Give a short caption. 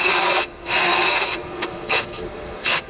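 Bent-shaft elbow hollowing tool cutting inside a spinning ashe juniper vase on a wood lathe.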